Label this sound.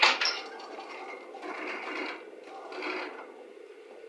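sewing machine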